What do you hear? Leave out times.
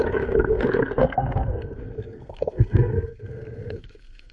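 Muffled underwater sound from a camera in a waterproof housing on a night spearfishing dive: water movement and gurgling over a steady low hum.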